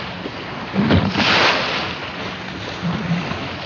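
Wind buffeting the microphone and sea water rushing and splashing around a boat at sea, swelling to a louder rush about a second in.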